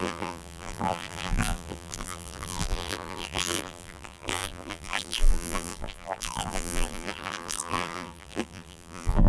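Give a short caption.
A person biting into a juicy piece of fruit and chewing it, in irregular bouts, with a few louder bites standing out.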